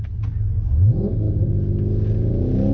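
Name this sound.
car engine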